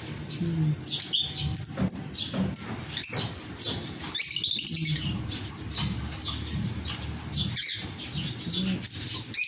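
Peach-faced lovebirds chirping in short, high calls again and again, with a dense flurry about halfway through. Near the end comes a fast run of rapid chattering chirps.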